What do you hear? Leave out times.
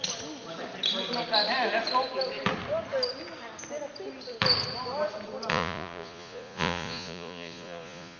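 Basketball bounced on a hardwood gym floor: several sharp thuds.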